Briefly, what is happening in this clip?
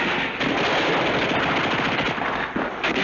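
Sustained firefight: continuous machine-gun bursts mixed with rifle shots, with no pause.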